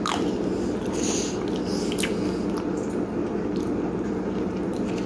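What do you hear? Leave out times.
A person eating a mouthful of strawberry jam off a spork: quiet chewing and mouth sounds, with a few small clicks and smacks. A steady low hum runs underneath.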